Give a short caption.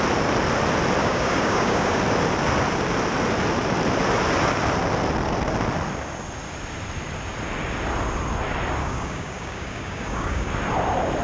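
Freefall wind rushing over a body-mounted camera's microphone, a loud steady rush.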